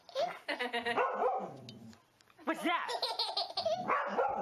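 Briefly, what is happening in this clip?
A baby laughing hard in three long bursts as a golden retriever runs back and forth past it, with a dog barking among the laughter.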